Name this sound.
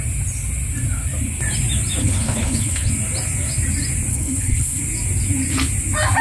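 rooster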